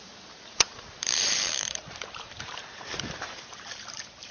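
A sharp click, then a fishing reel wound quickly for under a second, a loud, high-pitched mechanical whirr.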